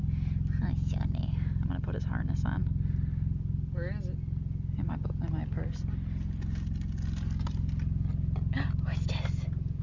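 A car engine idling steadily, heard from inside the cabin, with rustling and handling noises as a dog's mesh harness is worked on over it.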